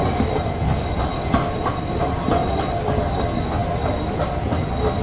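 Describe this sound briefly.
Airport automated people mover train running: a steady rumble with a few steady whining tones and scattered light clicks.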